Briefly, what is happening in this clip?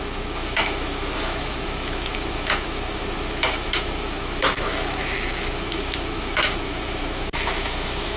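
Pot of squid parboiling in water, faint and bubbling, with about ten sharp, irregular clicks as a mesh skimmer works through the pot.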